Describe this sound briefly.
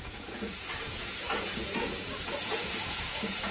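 Food frying in hot oil in a pan: a steady sizzling hiss, with scattered sharp clicks of a utensil as it is stirred.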